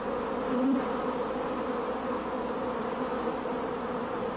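A mass of worker honeybees buzzing in a steady, dense hum as they gather onto a beekeeper, drawn by the scent of a caged queen, to form a bee beard. There is a short louder swell about a second in.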